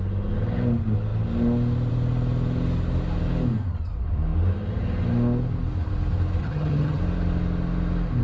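Diesel pickup engine with a straight exhaust stack, heard loud from inside the cab as the truck accelerates hard. The pitch climbs for about four seconds, drops sharply as it shifts, climbs again, then holds steady before falling off near the end.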